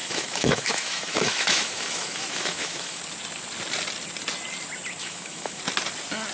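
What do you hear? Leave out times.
Silver vine leaves and twigs rustling as fruits are picked off the vine by hand.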